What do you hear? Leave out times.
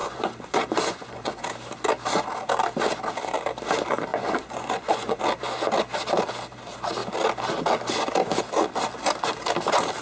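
Scissors cutting through posterboard in a long run of short snips.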